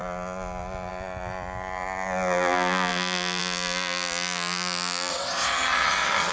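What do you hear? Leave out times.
Small glow-fuel model engine of a control-line stunt plane running steadily in flight.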